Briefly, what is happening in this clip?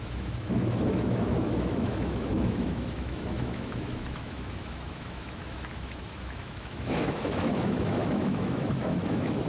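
Recorded rain falling steadily, with low rumbles swelling up several times.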